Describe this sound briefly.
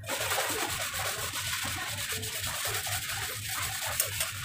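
Soapy scrubber scouring a stainless steel sink basin.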